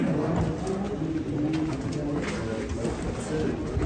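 Pigeons cooing: a run of short, low, even coos repeating, with people's voices murmuring underneath.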